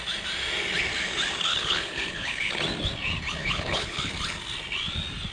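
Brushless RC drift car's motor and drivetrain whining, the pitch gliding up and down in quick sweeps as the throttle is blipped through slides. Wind buffets the microphone with a low rumble underneath.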